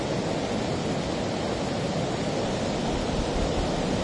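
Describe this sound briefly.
River in flood: fast, muddy floodwater rushing steadily past and over a road, a continuous even rush of water.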